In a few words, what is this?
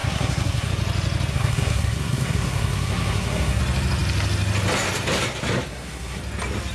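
lawn mower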